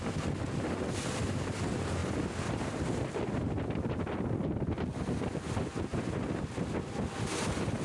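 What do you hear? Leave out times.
Wind buffeting the microphone in gusts on a boat at sea, over water noise and a steady low hum from the vessel's engine.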